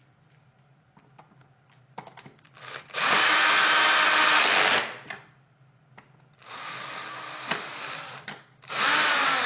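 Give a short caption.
Electric screwdriver driving screws into a vacuum cleaner's housing.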